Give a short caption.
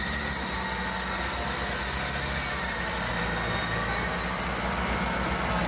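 UAZ-469 off-roader winching itself through mud on a strap anchored to a tree.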